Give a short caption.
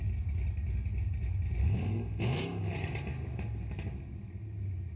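2006 Cadillac CTS-V's 6.0-litre LS2 V8, fitted with an MS3 camshaft, Pacesetter headers and Flowmaster mufflers, idling steadily at the exhaust.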